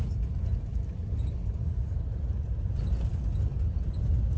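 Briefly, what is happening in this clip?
Tour bus driving, a steady low engine and road rumble heard from inside the passenger cabin.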